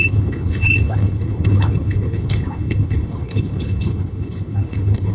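Francolins pecking seed from a jar: quick, irregular faint tapping clicks throughout. Two brief high chirps from a small bird come about half a second and half a second in.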